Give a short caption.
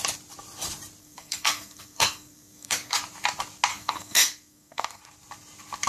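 Irregular metallic clicks, scrapes and knocks from an old steel-cased rim lock being worked by hand, a key turned in the keyhole and a metal rod pushed into the mechanism, with the lock case handled.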